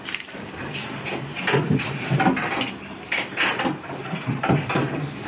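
Irregular knocks and rattles of wood against wood, from the slats of a wooden goat pen.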